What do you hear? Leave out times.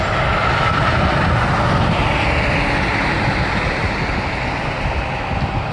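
A tractor-trailer driving past close by.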